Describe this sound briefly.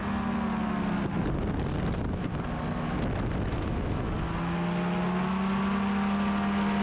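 Tandem paramotor's engine and propeller running at high power as it lifts off and climbs, a steady buzzing drone.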